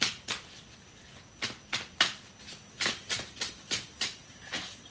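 A deck of tarot cards being shuffled by hand: a run of short, crisp card snaps, about two or three a second, with a short pause about a second in.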